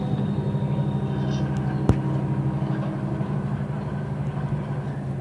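Steady low mechanical hum and rumble, with a single sharp click about one and a half seconds in.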